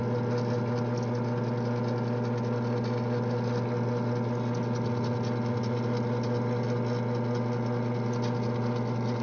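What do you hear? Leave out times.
Benchtop drill press motor running steadily with a constant hum, while a die-cast toy's wheels are held against the turning chuck. Faint irregular light ticks sound over the hum.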